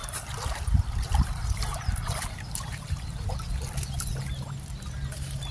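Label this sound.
water splashing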